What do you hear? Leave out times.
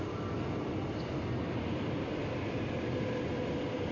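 Incheon Line 1 electric metro train running into the station past the platform and slowing. Its wheels rumble on the rails under a motor whine that falls steadily in pitch as it brakes.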